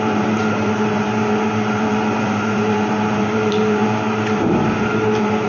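Steady machine hum in a small room, with a few faint clicks and a dull knock about four seconds in.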